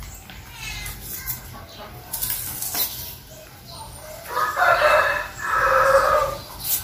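A rooster crowing once, a single two-part call lasting about two seconds and starting a little past the middle.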